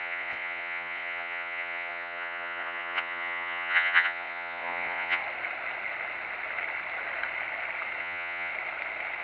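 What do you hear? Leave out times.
A steady rushing noise, like running water.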